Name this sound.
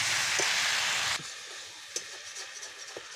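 frying food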